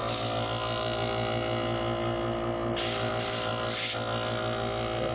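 Steady hum of a small airbrush air compressor running, with short hissing blasts of air from the airbrush: one lasting under a second at the start, then three quick bursts about three seconds in.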